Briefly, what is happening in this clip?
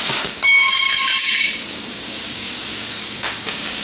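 Plasma cutter cutting through steel plate.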